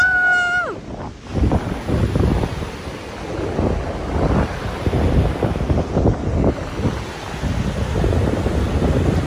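Ocean surf on a sandy beach with wind buffeting the microphone in gusts. In the first second there is a short, steady, high-pitched held sound.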